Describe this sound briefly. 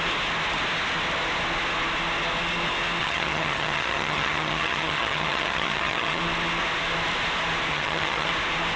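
Steady hum of the Gaui 500X-S multicopter's electric motors and propellers, heard through its onboard FPV audio link under a loud, constant hiss.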